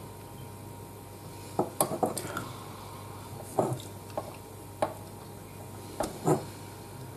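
Handling noises: a scattering of light clicks and knocks as a painted figure bust on its plinth is turned and shifted in the hands, a cluster about two seconds in and single ones spread out to near the end.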